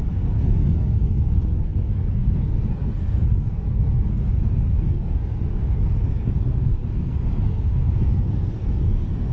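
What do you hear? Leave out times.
A steady, loud low rumble of wind buffeting the microphone, with no clear engine note or other distinct sound.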